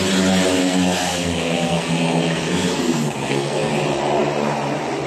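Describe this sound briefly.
Speedway motorcycles' 500 cc single-cylinder methanol engines running on track.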